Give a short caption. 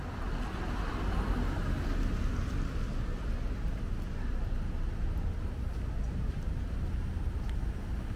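City street traffic on rain-wet roads: a steady low rumble of cars.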